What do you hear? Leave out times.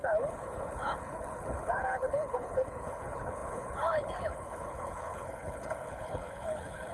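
Steady wind rush and road noise on a moving motorbike, heard from the pillion seat.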